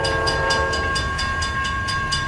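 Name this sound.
train horn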